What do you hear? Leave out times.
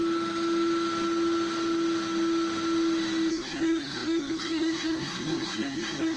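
Commercial tank-type wet-dry vacuum running steadily, its motor giving a constant tone with a higher whine above it, as the hose wand extracts water from office carpet during wet carpet cleaning.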